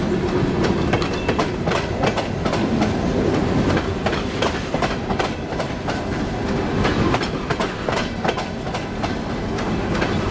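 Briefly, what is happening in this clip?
Empty coal hopper cars rolling past close by, their steel wheels clicking and clunking over the rail joints in a rapid, uneven rhythm over a steady rumble.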